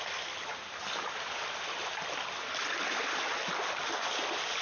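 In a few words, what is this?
water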